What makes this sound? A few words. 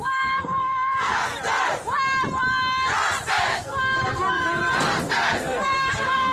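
crowd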